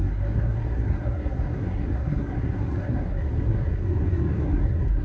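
Steady low rumble of a motor vehicle running.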